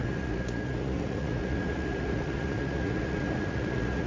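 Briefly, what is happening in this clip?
Loud, steady, low rumbling roar with a constant high-pitched tone running through it, unchanging throughout.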